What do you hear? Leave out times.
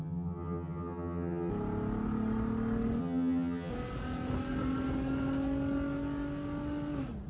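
Volkswagen R32's 3.2-litre VR6 engine and exhaust under hard acceleration, heard from inside the cabin.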